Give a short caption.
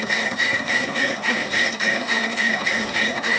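Sieg SC3 mini lathe boring out an aluminium steam-engine cylinder at 200 RPM on power feed.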